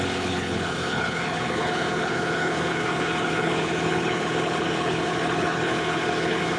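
Off-road vehicle's engine running at a steady, even speed, heard from inside the cab.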